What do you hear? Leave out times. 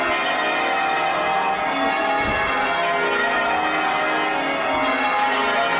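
Change ringing on Liverpool Cathedral's ring of thirteen bells, with an 82 cwt tenor in A-flat, heard from outside below the tower. The bells strike one after another in a continuous, even stream of overlapping tones.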